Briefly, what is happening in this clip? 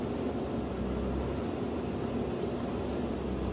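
JCB backhoe loader's diesel engine running under load while the backhoe arm digs out bamboo roots.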